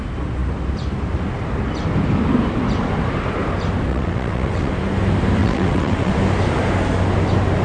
In the fishing port, Traffic Sound, Birdsong, The weather is very hot
Zoom H2n MS +XY